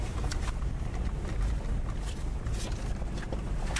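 Steady low rumble of a 4x4 driving up a rough dirt mountain road, heard from inside the cab, with a few sharp rattles and knocks as it bounces over the rocky track.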